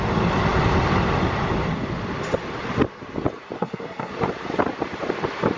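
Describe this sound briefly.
Passenger express train running at speed, heard from the coach's doorway: a steady rumble of wheels on rails mixed with rushing air.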